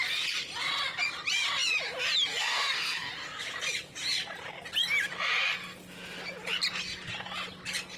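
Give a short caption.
Cockatoos squawking and chattering continuously, many short calls overlapping with no break, over a faint steady low hum.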